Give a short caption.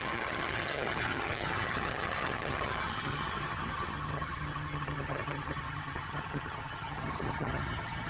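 Honda Spree scooter's 49cc two-stroke engine running at road speed, with wind rushing over the microphone.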